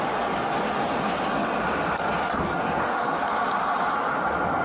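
Steady rushing outdoor noise on a body-worn camera's microphone, with one sharp click about two and a half seconds in.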